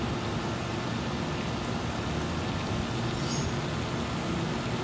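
Steady background rumble and hiss, like distant road traffic, with faint steady humming tones.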